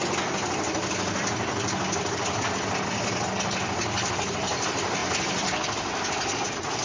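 Big Thunder Mountain Railroad mine-train roller coaster cars rolling along the track: a steady, loud rumble with a low hum under it.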